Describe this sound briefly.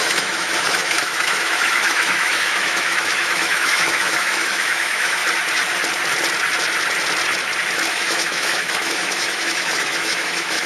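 Park railway train running on its track: a steady rolling noise with many small clicks and a faint engine hum underneath.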